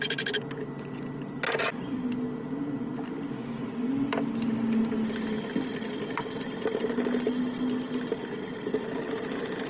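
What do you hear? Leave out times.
Hand sharpening of a steel knife blade clamped in a vise.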